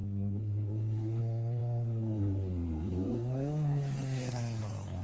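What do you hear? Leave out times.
Honda City's four-cylinder engine revved again and again through a free-flow muffler, the exhaust note rising and falling in quick blips.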